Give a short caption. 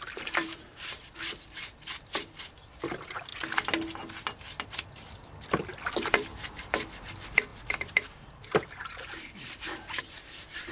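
A brush scrubbing a wet, degreaser-soaked steel drum brake backing plate: irregular scratchy scrubbing strokes and small knocks, with wet dripping and trickling as the water-based degreaser is worked and washed off.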